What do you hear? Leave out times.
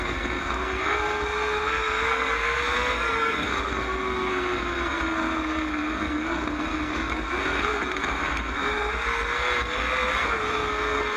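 Sprint car's V8 engine heard onboard at racing speed.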